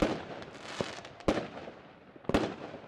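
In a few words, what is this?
fireworks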